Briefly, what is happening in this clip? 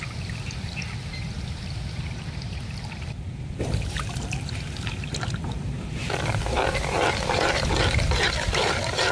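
Metal spoon stirring a watery mix of sugar and starch in a metal pan: a quiet start.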